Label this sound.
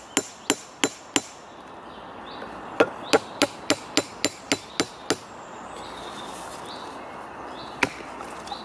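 hammering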